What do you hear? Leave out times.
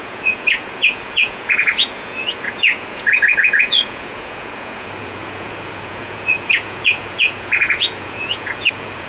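Birds chirping in quick runs of short, sharp chirps with a few rising notes.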